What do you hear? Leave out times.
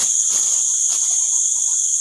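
Steady chorus of forest insects, ringing at several high pitches at once.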